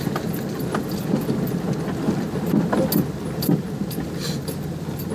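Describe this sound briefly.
Off-road vehicle driving over rough ground.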